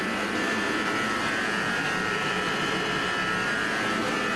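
A machine running steadily, a constant loud drone with a high whine that doesn't change.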